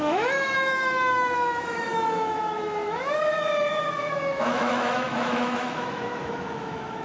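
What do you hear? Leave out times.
Fire truck siren.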